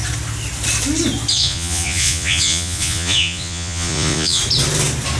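Caged red-whiskered bulbuls giving several short, high chirps that fall in pitch, with wings fluttering in the cage. A low steady hum runs underneath.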